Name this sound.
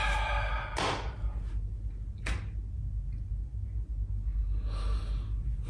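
sigh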